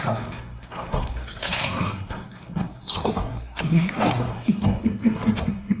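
Tape measure being handled and picked at by a capuchin monkey: its plastic case and tape give irregular clicks, knocks and rattles.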